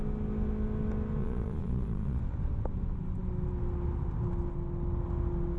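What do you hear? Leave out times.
Honda Civic Type R's 2.0-litre K20 four-cylinder engine heard from inside the cabin, running hard at high revs with steady road and tyre rumble underneath.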